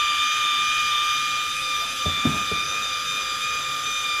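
MyFootbot foot scrubber's small electric motor running its bristle brush, a steady whine.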